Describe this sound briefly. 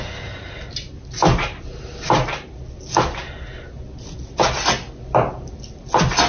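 Kitchen knife cutting raw meat on a wooden cutting board.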